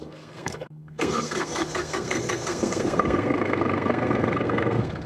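Small diesel tractor engine cranked by its electric starter about half a second in. It catches quickly and runs, the sound easing off near the end. The starter is fed by a lithium battery, and the quick start shows the battery has plenty of cranking power.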